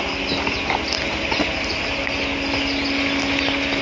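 Footsteps on a dirt track and rough field ground, faint, over a steady low hum, with a few light clicks.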